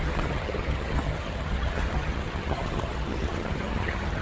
grube louise, walk thru high grass to small river
daytime walk thru high grass and dry branches to a small river
soundmap nrw: social ambiences/ listen to the people - in & outdoor nearfield recordings